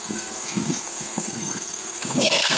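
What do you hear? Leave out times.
Scattered knocks and clicks of tools and metal parts being handled while a bumper is fitted.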